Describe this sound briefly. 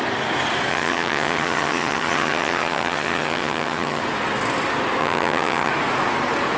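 Steady engine and traffic noise that swells and eases off a few times.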